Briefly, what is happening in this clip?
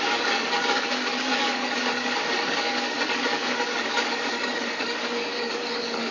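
Electric blender blending a drink, its motor running at a steady high speed with a churning whir.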